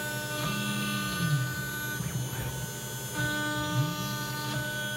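CNC router spindle running as a small bit cuts walnut, a steady machine whine with a low tone that rises and falls every couple of seconds as the machine speeds up and slows through its toolpath.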